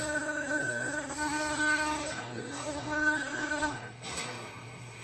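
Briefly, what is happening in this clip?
CNC press brake running through a bend stroke on a long sheet-metal part.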